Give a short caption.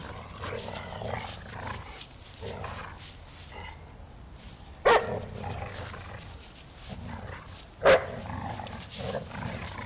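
Dogs barking in play while tugging a toy.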